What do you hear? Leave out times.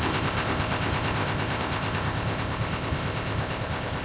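Beko WTK104121W front-loading washing machine spinning its drum fast: a steady motor and drum hum with a fast, even rattling pulse running through it.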